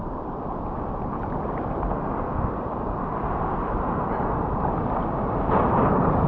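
Sea water sloshing around a surfboard, with wind on the microphone; the rush of a breaking wave's whitewater grows louder near the end, and a short thump comes just before it reaches the board.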